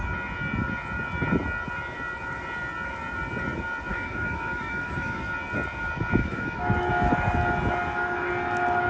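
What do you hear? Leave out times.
Railway warning signals sounding as a train approaches.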